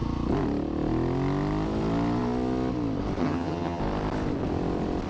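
Husqvarna 701 Supermoto's big single-cylinder engine running under way, rising in pitch as it accelerates from about half a second in, then falling away a little past the middle and settling at a steadier, lower note.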